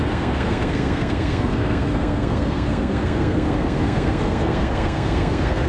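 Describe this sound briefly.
Snowmobile engine running steadily under a loud rushing noise.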